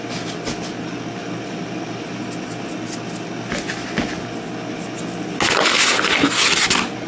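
Hands pressing and stretching pizza dough on a metal baking sheet: a few soft taps, then, about five and a half seconds in, a louder burst of rattling and knocking lasting about a second and a half. A steady low hum runs underneath.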